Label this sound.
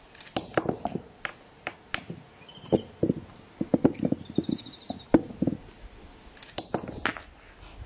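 hammer stone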